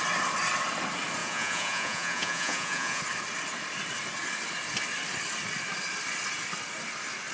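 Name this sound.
steam locomotive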